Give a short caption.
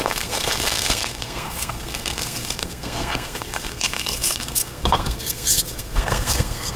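Hands squeezing and crumbling crushed reformed gym chalk powder: dry crunching and crackling throughout.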